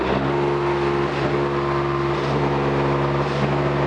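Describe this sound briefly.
Electric motors of an automatic hydraulic concrete block-making line running with a steady hum.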